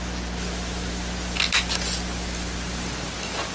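A small paper dot punch clicking once as it punches through a sheet of paper: a single short, sharp snap about one and a half seconds in, with a couple of faint clicks just around it.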